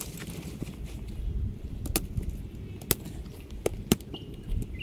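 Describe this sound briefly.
Scattered sharp clicks and knocks of a canvas swag being pitched, its metal poles and fittings handled.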